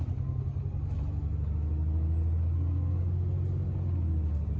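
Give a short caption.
Alexander Dennis Enviro 400 double-decker bus heard from inside the lower saloon while driving: a loud, steady low engine rumble.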